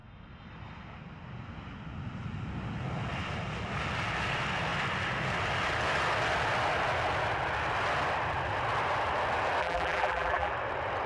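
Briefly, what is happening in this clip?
Boeing 777F freighter's GE90 jet engines on landing. A low rumble with a faint high fan whine that slowly rises in pitch comes first.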